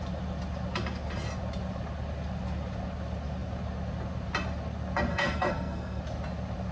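Kitchen tongs clicking and clinking against a skillet as pieces of chicken are tossed in sauce: a few scattered clicks, then a quick loud cluster a little past halfway. A steady low hum sits underneath throughout.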